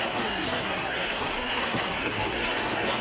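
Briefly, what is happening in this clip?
Heavy rainstorm with strong wind: a steady, loud rush of downpour and gusts, with wind buffeting the phone's microphone.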